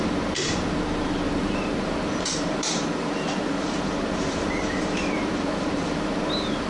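Three sharp clicks or knocks of kitchen items being handled on a counter: one about half a second in, then two close together around two and a half seconds in, over a steady background hum.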